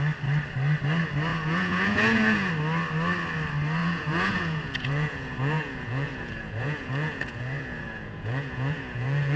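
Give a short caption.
Ski-Doo 800 E-TEC two-stroke snowmobile engine with an MBRP exhaust, its revs rising and falling over and over as the throttle is eased on and off.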